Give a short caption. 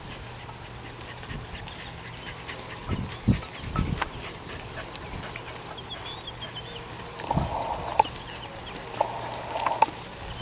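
Horse moving at a walk and jog on a loose dirt arena, with a few scattered thuds of hoofbeats over a quiet outdoor background.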